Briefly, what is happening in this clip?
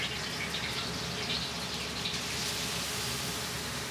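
A steady rush of water in a commercial kitchen.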